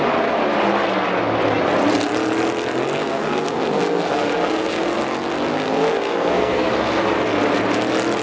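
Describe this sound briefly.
Engines of several race cars running in a pack through a hairpin, their pitch repeatedly dropping as they brake and rising as they accelerate out, one car overlapping the next with no let-up.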